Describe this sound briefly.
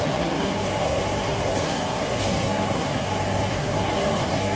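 Steady hum of block-ice plant machinery running, made of several steady tones, with a couple of faint knocks.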